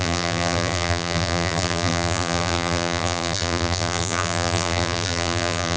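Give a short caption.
Steady low hiss of Maggi noodles simmering in a steel kadai on a gas stove, with a few faint taps as fried paneer cubes are dropped into the pan.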